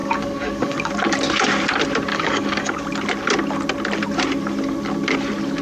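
Irregular light knocks and clicks of someone climbing down and stepping about on a wooden punt, the loudest a little before and a little after one and a half seconds in, over a faint steady drone.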